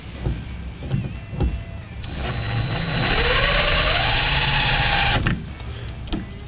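Cordless drill boring a pilot hole through the pickup's bed floor: after a few light knocks, the drill runs for about three seconds with a rising whine over the hiss of the bit cutting, then stops abruptly.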